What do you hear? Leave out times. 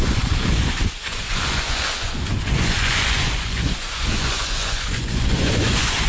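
Wind buffeting the microphone: a low, uneven rush that swells and dips.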